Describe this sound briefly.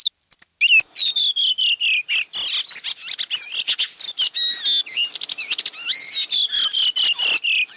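Redwing thrush calls: short, high falling notes in repeated bursts.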